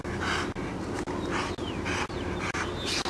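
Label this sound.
dog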